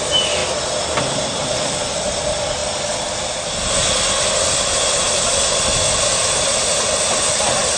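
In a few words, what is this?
steam locomotive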